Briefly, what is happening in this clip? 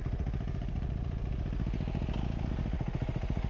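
KTM 390 Adventure's single-cylinder engine running with a steady, rapid firing pulse.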